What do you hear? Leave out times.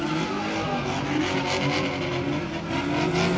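A car spinning donuts.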